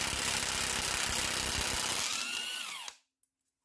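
Parkside impact gun hammering on a tight bolt on a rusty subframe bracket. After a little over two seconds the hammering stops and the motor winds down, falling in pitch, and goes quiet about three seconds in.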